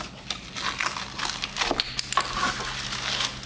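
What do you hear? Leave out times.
Hand unpacking of machine accessories: repeated clicks, clunks and clinks of metal tools and parts being handled and set down.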